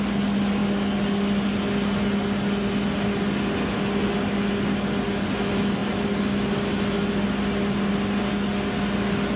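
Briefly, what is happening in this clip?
AJAX concrete mixer running, its engine and drum drive giving a loud, steady drone with a strong constant hum.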